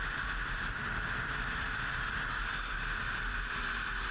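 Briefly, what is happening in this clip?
2013 Aprilia Tuono V4 APRC's V4 engine pulling hard at high speed.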